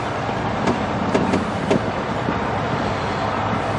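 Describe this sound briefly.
Outdoor horse-show arena ambience.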